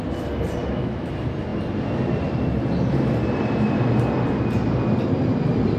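A steady engine rumble that slowly grows louder, with a faint whine gliding slightly down in pitch, like a motor vehicle or aircraft passing outside. A few faint clicks sit on top.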